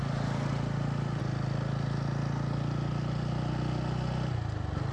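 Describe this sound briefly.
TVS Ronin 225's single-cylinder engine running steadily while riding at road speed.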